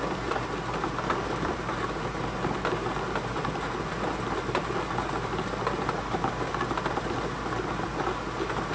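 Bingo ball blower machine running: a steady clatter of plastic balls tumbling in the air stream, with a louder rattle near the end as the next ball is drawn up into the tube.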